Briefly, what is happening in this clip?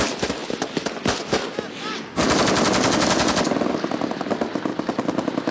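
Kalashnikov-type assault rifles firing on a range. Scattered single shots come first.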